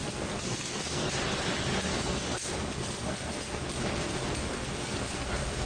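Electric arc welding: a steady crackling hiss from the arc, with no breaks.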